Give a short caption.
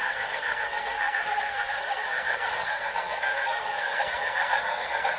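Sound decoders of two DCC model steam locomotives, a Bachmann GS4 and a Bachmann Niagara, playing steam running sounds through their small speakers, with the wheels rolling on the track.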